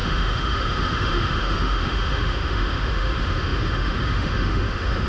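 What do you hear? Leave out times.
Adventure motorcycle cruising steadily at about 45 mph: engine and road noise with a deep, steady rumble.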